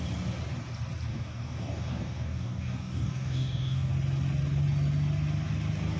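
Vehicle ride: the motor of the vehicle being ridden in runs steadily with a low hum, under road noise. The hum swells a little about four and a half seconds in.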